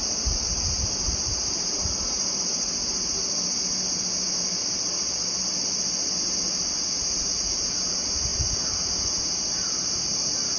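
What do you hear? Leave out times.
Cicadas buzzing.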